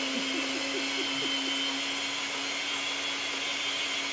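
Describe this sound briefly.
Small personal blender running steadily at full speed, grinding toasted whole spices, garlic, turmeric and a little water into a curry paste.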